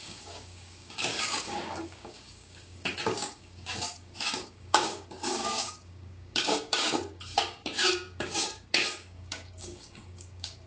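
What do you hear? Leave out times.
A long steel ladle scraping and knocking against the sides and bottom of a large metal cooking pot, stirring frying tomatoes and onions. The clatters come in irregular bursts throughout.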